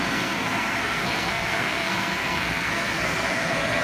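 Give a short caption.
Laser marking machine running over a steady fan hum.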